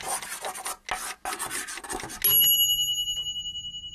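Chalk scratching on a chalkboard in short irregular strokes, then about two and a half seconds in a single bright bell-like chime rings out and slowly fades.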